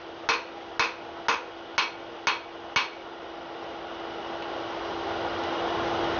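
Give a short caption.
A forge runs with a steady rushing roar and a constant hum.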